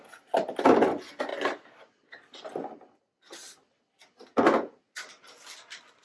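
Cardboard packaging rubbing and scraping as the flamingo statue's legs and stakes are pulled out of the box. It comes in irregular bursts, loudest about half a second in and again about four seconds in.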